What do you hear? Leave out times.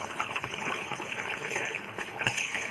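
Egg and potato curry bubbling as it simmers in a pan, a steady crackle of small pops. Two clinks of a metal spoon against the pan as it is stirred.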